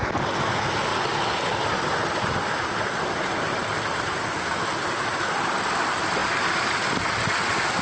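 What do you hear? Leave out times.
Small waterfall pouring over a brick-and-rock ledge and splashing right at the microphone.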